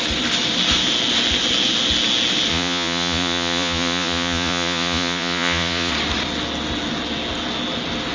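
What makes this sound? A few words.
frying food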